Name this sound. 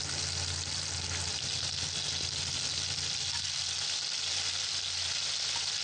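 frying food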